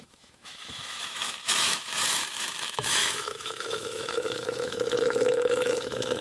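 Jetboil camp stove: gas hissing, a sharp click about three seconds in, then the burner running with a steady hum that stops suddenly near the end.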